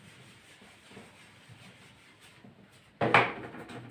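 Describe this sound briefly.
Handheld whiteboard eraser rubbing across a whiteboard, wiping it clean.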